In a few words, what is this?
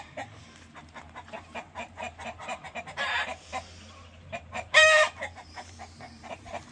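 chicken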